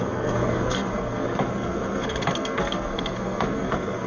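Plastic clicks and clacks of Rubik's Cube pieces being handled and pressed into a partly reassembled cube: several sharp clicks at uneven intervals, over a steady low hum.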